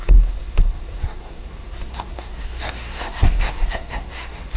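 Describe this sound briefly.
Handling noise: soft rustling of a plush toy and crib bedding, with scattered small clicks and scrapes and a few low bumps.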